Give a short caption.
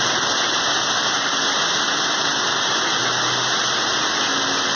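35% hydrogen peroxide boiling and fizzing around a gold-and-quartz specimen as it reacts with the pyrite and other sulfides on the rock, heated by the reaction alone: a steady hiss.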